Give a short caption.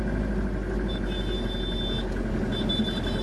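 A steady engine rumble with a faint high tone coming and going.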